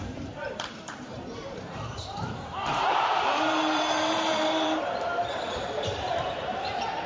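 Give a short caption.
Basketball dribbling and bouncing on a hardwood gym floor, heard as short knocks over the murmur of a crowd.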